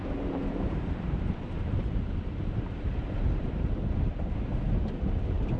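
Wind buffeting the microphone over the steady low rumble of a Jeep driving along a gravel dirt trail.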